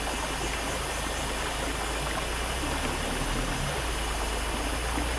田份, 桃米里Puli Township - Cicadas and Flow sound
Irrigation channels, Cicadas sound, Flow sound
Zoom H2n MS+XY